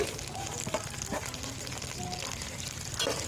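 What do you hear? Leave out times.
Stir-frying in a steel pot: a metal spatula scrapes and clicks against the pot while sliced lemongrass, root slices and chili sizzle in the oil.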